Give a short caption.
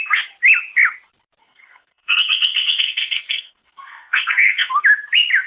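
Cucak ijo (green leafbird) singing in long bursts of rapid, varied chattering and whistled notes.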